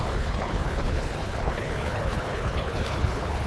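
Steady rumbling outdoor background noise, with a low rumble and a hiss.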